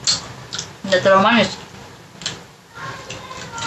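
A woman's short wordless 'mmm' with a rising-then-falling pitch about a second in, with a few sharp clicks around it.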